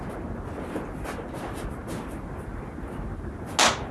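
A pair of dumbbells set down on the floor, making one sharp clunk near the end; before it, only faint room noise and a few light ticks.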